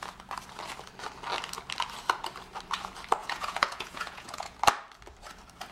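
A small white cardboard box being handled and opened by hand: rustling and scraping of cardboard with many small clicks and taps, the sharpest click about four and a half seconds in.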